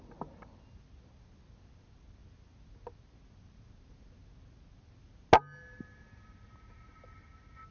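A single shot from a .25-calibre FX Impact M3 PCP air rifle: one sharp crack about five and a half seconds in, followed half a second later by a fainter click, with a faint high ringing lingering for about two seconds after the shot.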